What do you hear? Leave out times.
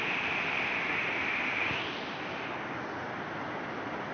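Floodwater rushing through a breach in a river embankment: a loud, steady roar of fast, turbulent water.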